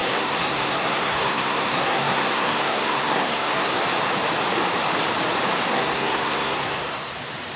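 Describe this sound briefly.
Steady rushing of a mountain stream's flowing water.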